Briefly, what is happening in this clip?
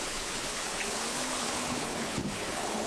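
Steady rush of stream water pouring through the channel and bucket of a water-powered monjolo (trip-hammer corn pounder).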